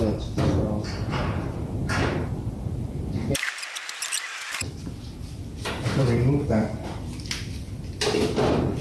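Low, indistinct man's speech in short bursts, with a few knocks as wood is handled; the sound drops out briefly about three and a half seconds in.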